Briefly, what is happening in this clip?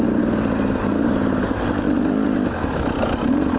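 KTM 300 EXC single-cylinder two-stroke engine running off-road, its pitch and level rising and falling as the throttle is worked.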